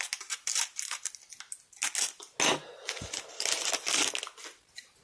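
Plastic booster-pack wrapper crinkling and rustling as it is cut open with scissors and handled, in a string of short crackles with one sharp click about two seconds in.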